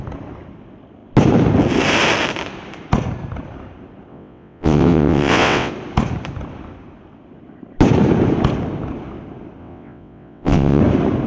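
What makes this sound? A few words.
firework cake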